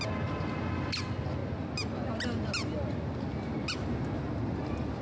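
A toddler's squeaky shoes chirping with her steps: about six short, sharp squeaks at an uneven walking pace, over a steady low background hum.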